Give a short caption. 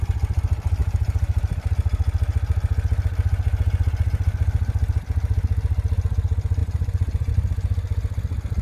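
1971 BMW R75/5's air-cooled 745 cc flat-twin engine idling steadily through its twin mufflers. It has a smooth, even rumble, the engine freshly refurbished with rebuilt carburettors.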